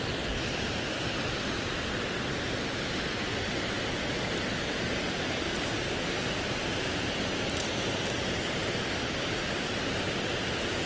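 Steady rush of a waterfall and the river rapids below it: an even noise of falling water that holds the same level throughout.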